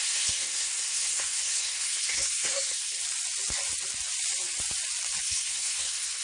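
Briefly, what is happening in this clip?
A chef's knife cuts through a tomato on a wooden cutting board, about five sharp cuts.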